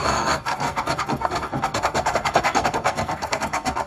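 A coin scraping the silver coating off a scratch-off lottery ticket in quick, even back-and-forth strokes.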